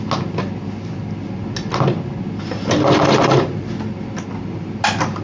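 Janome 802 sewing machine making a short burst of rapid stitching a little past halfway through, between a few sharp clicks as the machine and embroidery hoop are handled.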